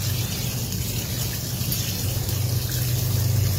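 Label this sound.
water feature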